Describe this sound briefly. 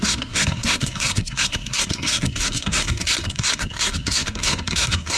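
A wrench turning a bolt on a boat-seat pedestal mount.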